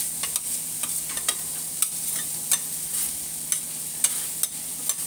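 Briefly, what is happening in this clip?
Metal spatulas clacking and scraping on a steel teppan griddle as fried rice is chopped and turned, many quick irregular clicks over a steady sizzle. A steady low hum runs underneath.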